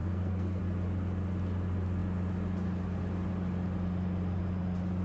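Heavy diesel engine of a logging machine running steadily, a deep even hum with no change in speed.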